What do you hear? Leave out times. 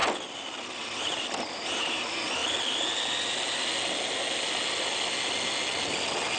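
Onboard sound of a Tamiya TA03F radio-controlled car with a Jaycar 3300kv brushless motor driving fast on asphalt. A high whine from the motor and drivetrain rises and falls with the throttle over a steady rush of tyre and wind noise at the camera.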